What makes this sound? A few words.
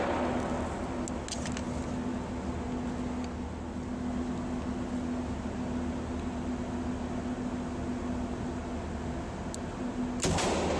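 handgun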